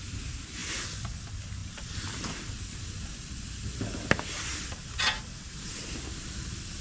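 Burger patties sizzling on a gas grill grate, a steady hiss, with a sharp click about three and a half seconds in and a brief scrape a second later.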